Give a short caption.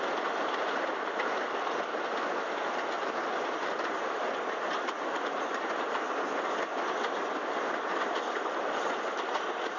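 Steady rush of wind and wheel-on-rail noise from a passenger coach running at speed, heard from an open carriage window.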